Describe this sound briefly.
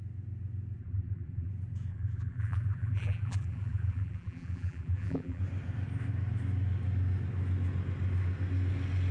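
Approaching BNSF freight train's diesel locomotives: a low rumble that grows steadily louder.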